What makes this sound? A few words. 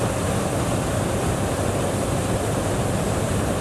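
propane burner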